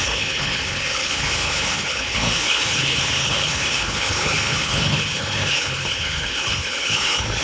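Electric hand mixer running steadily, its beaters churning cream cheese frosting in a bowl: a continuous motor whine over a low rumble.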